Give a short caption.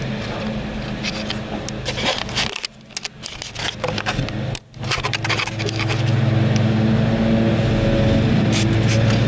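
Scrapes, knocks and clicks of gear being handled and set down on a wooden shooting bench, over a steady low hum.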